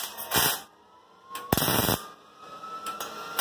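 MIG welder laying short tack and stitch welds on a car's quarter panel seam: about six brief bursts of crackling and sizzling, the longest about half a second, with short pauses between.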